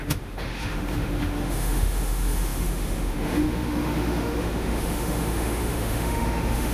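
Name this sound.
tractor engine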